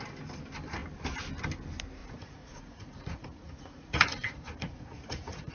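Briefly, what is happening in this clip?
Hands handling power supply cables and plugging in SATA power connectors inside a PC case: irregular plastic clicks, taps and cable rustling.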